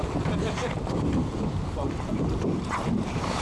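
Wind rumbling on the microphone of a camera aboard a small boat, a steady low buffeting, with faint water and boat noise beneath.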